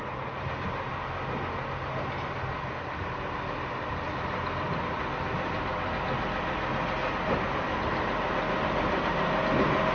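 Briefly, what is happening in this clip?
Track maintenance motor car approaching along the rails, its engine running steadily and growing louder as it nears.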